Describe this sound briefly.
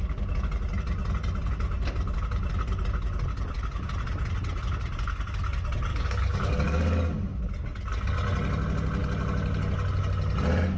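A 427 big-block V8 in a custom 1949 GMC cab-over truck running.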